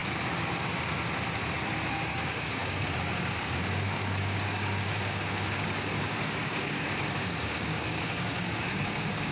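Engine of an 8-ton Voltas diesel forklift running steadily, with a low hum that swells briefly about three and a half seconds in.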